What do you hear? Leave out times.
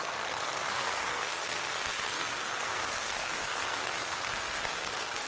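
Long strings of firecrackers hung high from crane booms going off together in one continuous, dense crackle that does not let up.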